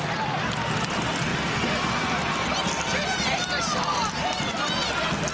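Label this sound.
crowd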